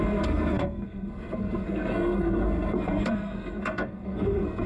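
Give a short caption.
Off-road vehicle engine running low and steady while crawling over rocks, with irregular sharp knocks and clunks as the vehicle works over the boulders.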